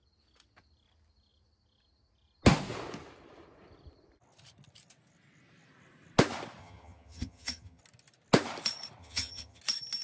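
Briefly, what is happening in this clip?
Loading an Austrian M1849 Kammerbuchse muzzle-loading rifle.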